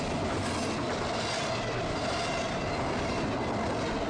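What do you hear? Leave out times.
Double-stack intermodal well cars of a freight train rolling past, their wheels clicking over rail joints, with a steady ringing tone throughout.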